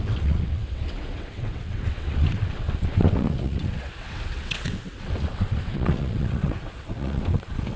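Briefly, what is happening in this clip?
Wind buffeting a GoPro's microphone while skiing downhill, with the hiss and scrape of skis on snow.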